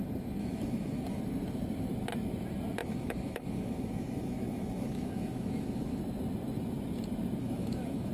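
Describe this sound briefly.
Steady low engine drone, the ongoing machinery noise of an airport apron with a parked jet. Faint voices sit underneath.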